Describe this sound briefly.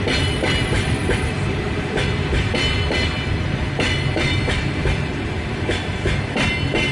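EP1M AC electric locomotive hauling a passenger train past.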